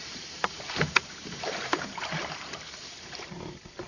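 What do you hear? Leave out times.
Wooden rowboat being rowed with a pair of oars, the blades swishing and splashing through the water. Scattered sharp knocks come irregularly throughout.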